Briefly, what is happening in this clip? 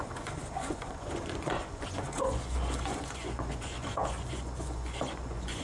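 Scattered light clicks and knocks as gloved hands handle parts around a car's brake master cylinder and booster, about six separate taps.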